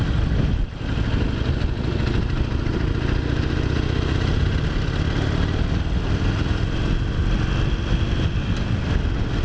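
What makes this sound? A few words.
motorcycle engine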